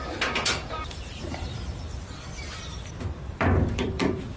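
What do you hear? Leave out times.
Hand-work noises from fitting a plastic hose to a steel sandblasting cabinet and tightening its hose clamp with a screwdriver.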